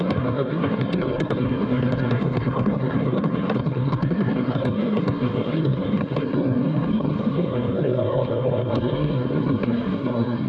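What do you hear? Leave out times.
Steady rumble and clatter of a large-scale garden-railway train running along its track, heard from on board, with frequent sharp, irregular clicks.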